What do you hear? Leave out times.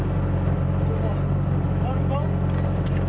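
Rally car engine idling steadily, heard from inside the cabin, with faint voices in the background.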